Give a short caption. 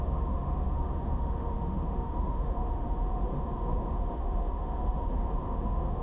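Car cabin road noise from a moving car: a steady low rumble of engine and tyres, with a faint hum whose pitch drifts slowly.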